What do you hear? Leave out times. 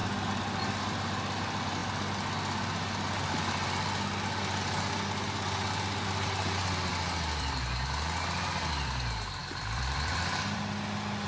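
A crawler bulldozer's diesel engine running steadily.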